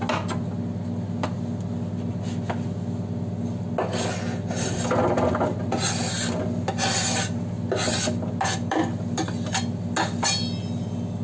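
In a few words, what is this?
knife on cutting board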